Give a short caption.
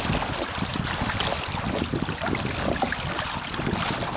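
Wind buffeting the microphone over choppy water slapping and splashing against an Epic V8 surfski's hull as it is paddled through wind-driven waves.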